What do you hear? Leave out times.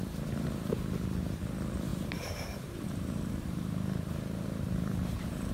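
Small kitten purring steadily while being stroked and cuddled, a continuous low purr.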